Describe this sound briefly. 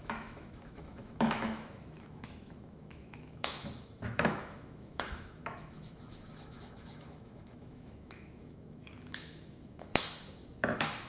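Markers scratching on paper in short, irregular strokes, some sharper and louder than others, over a quiet room background.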